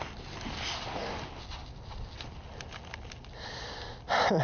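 Outdoor background noise on the water with a few light knocks. About four seconds in, a person makes a short, loud vocal sound that falls steeply in pitch, just after a hiss of breath.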